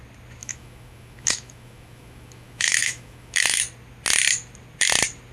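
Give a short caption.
Gearwrench 45-tooth ratcheting screwdriver's ratchet clicking as the shaft is swung back by hand, in short bursts of quick clicks.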